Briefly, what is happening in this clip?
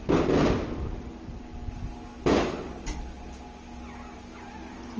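Fireworks and firecrackers going off at a distance.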